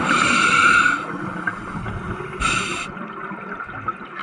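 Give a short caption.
Scuba diver breathing underwater through a regulator.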